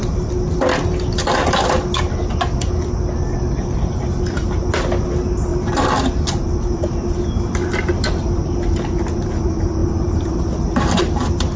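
Scattered light clicks and short rattles as dogs are hand-fed treats, the sharpest about half a second in and again near the end, over a steady background drone of insects.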